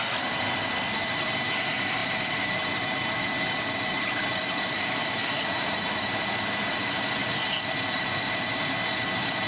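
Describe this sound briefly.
Antonov An-225 Mriya's six turbofan engines running steadily, heard from inside the cockpit as a loud even rush with a steady high whine over it.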